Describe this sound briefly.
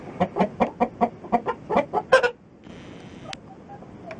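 Domestic hens clucking.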